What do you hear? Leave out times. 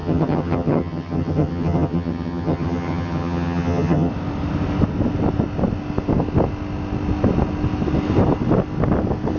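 Riding noise from a moving motorcycle: wind buffeting the microphone over engine and road traffic sound.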